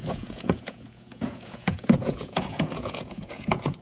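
Irregular rustling, clicks and light knocks of hands pushing a wire up behind plastic car interior trim.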